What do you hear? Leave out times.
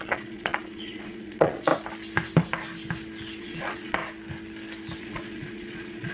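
Minced garlic sizzling in hot butter and vegetable oil in a nonstick frying pan, with a spatula scraping and clicking against the pan as it is stirred.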